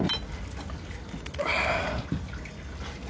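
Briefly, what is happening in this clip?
A man finishing a glass of neat whisky.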